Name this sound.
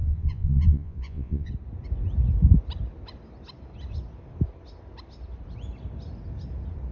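bird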